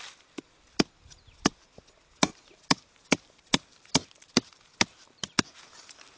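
A metal knife blade stabbing into hard, dry soil around a cassava root to dig it free: about a dozen sharp strikes, roughly two a second.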